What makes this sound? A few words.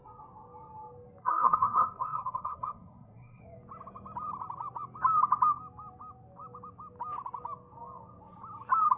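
zebra dove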